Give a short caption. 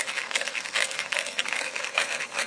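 Hand-cranked egg beater drill boring a pilot hole in pine.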